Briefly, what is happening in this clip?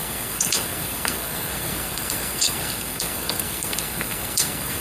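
Small plastic and metal microphone-mount parts clicking and tapping as they are handled and set down on a wooden desk.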